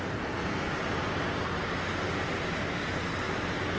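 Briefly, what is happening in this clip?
Steady aircraft noise on an airport apron: an even rush of turbine-type noise with a low hum underneath, holding unchanged throughout.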